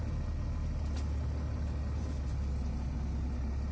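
Engine and road noise of a moving vehicle heard from inside its cab: a steady, loud low drone.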